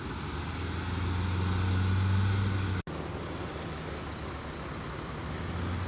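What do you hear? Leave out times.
Heavy military diesel trucks driving past on gravel.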